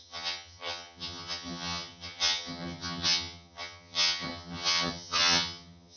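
A small dachshund paws and scratches at a metal pet gate and its latch, giving a run of irregular scraping and knocking strokes, the loudest about five seconds in.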